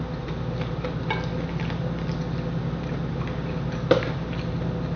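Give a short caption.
Scattered small cracks, clicks and wet squishing of a king crab leg's shell being pulled apart by hand.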